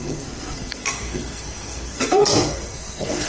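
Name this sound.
spatula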